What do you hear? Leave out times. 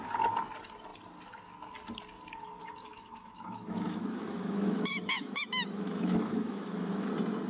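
Twin-shaft shredder running, its toothed rotors crunching and grinding through plastic tubs of Play-Doh and a liquid-filled container that splashes as it bursts.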